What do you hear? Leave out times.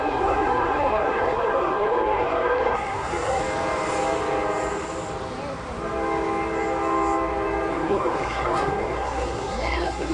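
CSX diesel locomotive's air horn sounding long, held blasts as it approaches a grade crossing.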